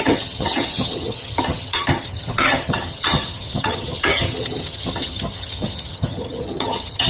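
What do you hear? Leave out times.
Chopped green chillies sizzling in oil in a nonstick kadai as a steel spoon stirs them in with dry roasted gram flour, the spoon clicking and scraping against the pan many times.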